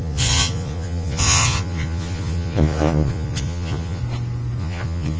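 Two short hisses of WD-40 aerosol spray, about a second apart, over a steady shop hum, followed about two seconds in by a single sharp metallic knock and a few light ticks as the honing tool is handled at the cylinder.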